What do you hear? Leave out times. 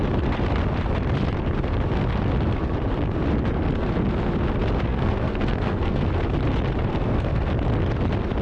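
Steady wind rush buffeting the microphone on a Can-Am Ryker 900 three-wheeled motorcycle moving at road speed.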